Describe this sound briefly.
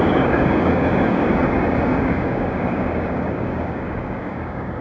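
Freight train of low-floor wagons carrying road lorries and trailers rolling past on the rails, a steady rumble of wheels on track that fades as the train moves away.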